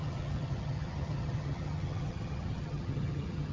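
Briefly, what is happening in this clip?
Road noise inside a car driving slowly: a steady low rumble of engine and tyres.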